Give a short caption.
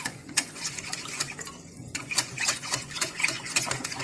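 Wire hand whisk beating thin tahini sauce (tahini, water and vinegar) in a glass bowl: quick liquid sloshing with frequent sharp clicks as the wires strike the glass.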